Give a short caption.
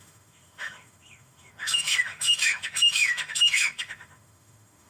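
Grey francolin (teetar) calling.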